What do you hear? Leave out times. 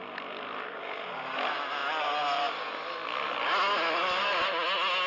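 Motocross dirt bike engine revving, its pitch rising and falling as the bike works over the rough track.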